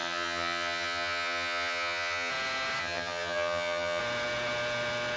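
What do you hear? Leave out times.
Benetton-Renault Formula One car's 3-litre V10 at high revs, heard from the onboard camera.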